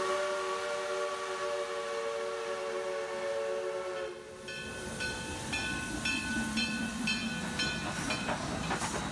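Steam locomotive whistle blowing one long multi-note chord for about four and a half seconds, then a bell ringing about twice a second as the locomotive passes close, with the rumble and clank of its running gear.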